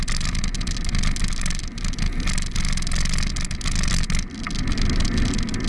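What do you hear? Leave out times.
Wind and riding noise on a camera mounted on a moving bicycle.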